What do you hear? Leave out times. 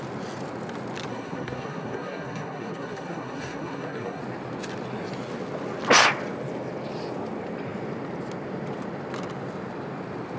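Steady rushing cabin noise of an Airbus A380 airliner in flight.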